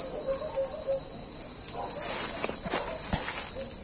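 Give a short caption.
Night insects, crickets among them, chirring steadily in high tones.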